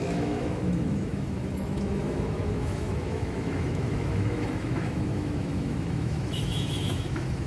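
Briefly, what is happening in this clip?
Road traffic crossing at a railway level crossing: a box truck's engine pulls away close by.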